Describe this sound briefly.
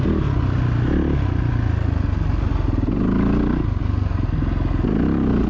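Off-road motorcycle engine revving up and down over and over as the rider goes on and off the throttle.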